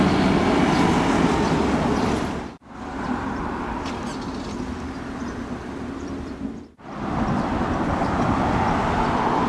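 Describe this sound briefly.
Road traffic.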